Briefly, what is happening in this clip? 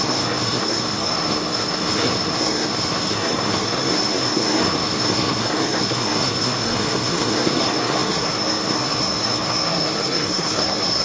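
Giant industrial gas engines running: a loud, steady mechanical din with a thin high whine over it and no break or change in pace.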